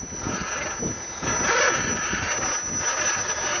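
Electric RC rock crawler, a custom Axial Wraith, crawling over rocks and wooden boards: its motor and geared drivetrain run steadily, with irregular scrapes and knocks from the tyres and chassis on the obstacles.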